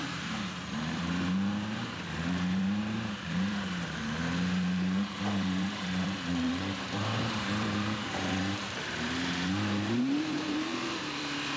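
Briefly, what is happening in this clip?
Rock-crawler buggy's engine revving in repeated short throttle blips, the pitch rising and falling again and again as it climbs a rocky trail.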